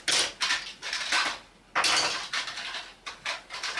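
Rummaging through a tin, its contents clinking and clattering in a run of short rattles, with a sharper knock about two seconds in.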